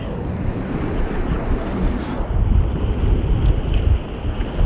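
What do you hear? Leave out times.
Wind buffeting the microphone over surf washing up a sandy beach, with a steady loud rush and low rumble.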